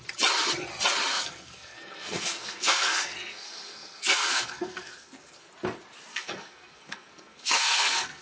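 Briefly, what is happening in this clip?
Water hissing into a toilet tank through its fill valve in short on-off bursts.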